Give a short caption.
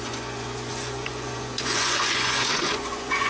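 Power Macintosh 6500 desktop computer running: a steady whir and hum from its fan and drives.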